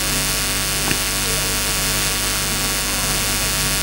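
Steady electrical mains hum with a faint hiss, picked up through the microphone and sound system, with one faint tick about a second in.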